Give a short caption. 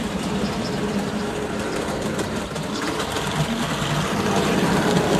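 Model railway trains running on the layout track.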